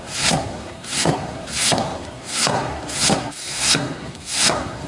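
Chinese cleaver slicing fresh ginger into thin slices on a wooden chopping block, in an even rhythm of about seven strokes. Each stroke is a short scrape through the root ending in a tap of the blade on the board.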